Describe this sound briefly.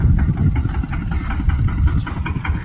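Single-cylinder diesel engine of a two-wheel walking tractor running steadily with an even chugging beat while it pulls a tiller through dry soil.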